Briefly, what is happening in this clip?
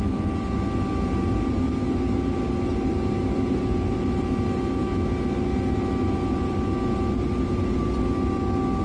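Excavator diesel engine running steadily, heard from inside the operator's cab, with steady whining tones above the engine drone.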